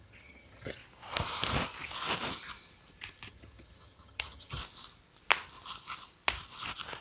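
Close handling noises during a hands-on chiropractic treatment: cloth rustling and body movement on the treatment couch, loudest about one and a half seconds in, then several short sharp clicks in the second half.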